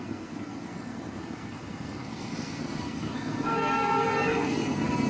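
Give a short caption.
CSX freight locomotive's multi-note air horn, from the lead unit CSXT CM44AH 7207, sounding for a grade crossing.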